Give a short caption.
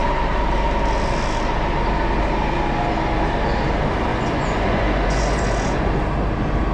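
Cabin noise of a Singapore MRT train running through a tunnel, heard from inside the car: a steady rumble of wheels and running gear with a faint whine, plus a few light rattles.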